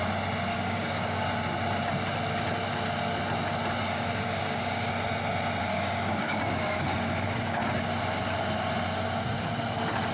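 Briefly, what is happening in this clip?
Heavy diesel engines of a Hitachi tracked excavator and a dump truck running steadily, with a constant hum and about a dozen short sharp knocks scattered through.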